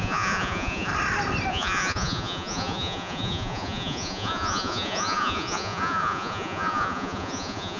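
Several birds chirping in quick repeated calls. A few harsher, louder calls come near the start.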